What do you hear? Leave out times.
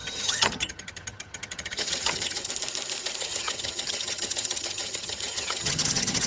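Clockwork gears of an automaton ticking and clicking rapidly. The clicks grow denser and louder.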